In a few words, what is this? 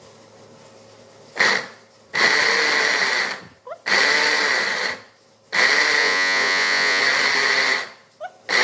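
food chopper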